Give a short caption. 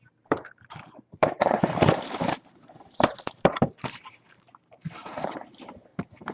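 A Topps Tier One baseball card hobby box being opened by hand: irregular bursts of tearing, crinkling and rustling of the box's wrapping and cardboard, and of its foil pack being handled, with short pauses between.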